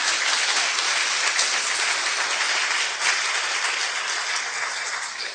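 Audience applauding: a steady round of clapping that tapers off near the end.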